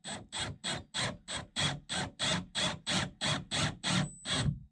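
Cordless drill driving a long pocket screw into a wood block, its motor running in short, regular bursts, about three a second.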